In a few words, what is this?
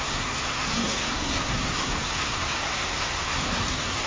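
rain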